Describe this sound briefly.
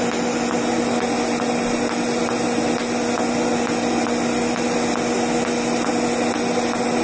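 TIG welding arc from a Migatronic PI200 inverter, run on a foot pedal in pulse mode along a steel plate seam.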